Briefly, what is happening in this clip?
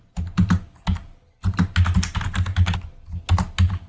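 Typing on a computer keyboard: clusters of quick keystrokes separated by short pauses.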